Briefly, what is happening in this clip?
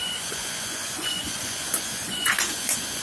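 Footsteps and knocks while walking fast over rocks and dry leaf litter on a forest trail.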